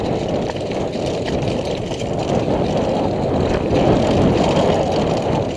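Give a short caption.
Downhill mountain bike descending a rocky dirt trail, heard from a helmet camera: a continuous rushing noise of the ride that swells and dips, with frequent small knocks and rattles as the bike goes over stones and bumps.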